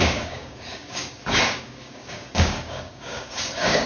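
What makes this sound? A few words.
footsteps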